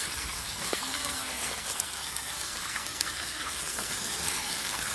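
Shallow stream water trickling and running steadily.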